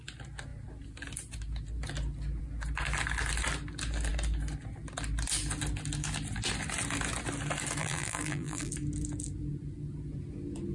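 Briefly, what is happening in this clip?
Thin plastic zip bags crinkling in bursts as they are handled and opened, with small game pieces clicking against each other.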